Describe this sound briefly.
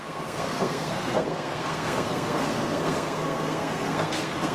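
Hardwood sawmill machinery running steadily: the log carriage and its hydraulics working a large oak log, over a constant machine hum.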